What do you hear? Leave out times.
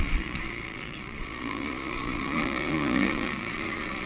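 Motocross bike engine revving up and down again and again as the throttle is opened and shut through the corners and jumps, heard close up from a camera on the bike.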